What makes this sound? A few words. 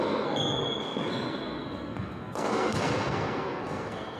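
tennis racket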